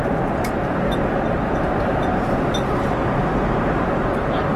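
Steady cabin noise of a Boeing 777-300 airliner in flight: a constant rush of engine and airflow noise. A few faint clicks and a brief paper rustle come about two seconds in as a menu page is turned.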